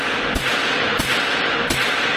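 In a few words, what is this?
rifle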